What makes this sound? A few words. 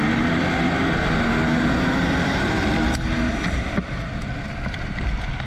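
motocross bike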